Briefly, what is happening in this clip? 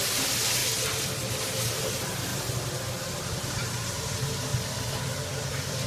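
Vegetables sizzling in steel sauté pans over gas burners.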